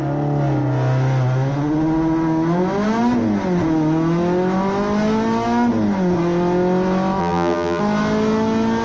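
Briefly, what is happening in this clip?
Renault Clio 2 RS race car's 2.0-litre four-cylinder engine heard from inside the cabin: a steady low idle.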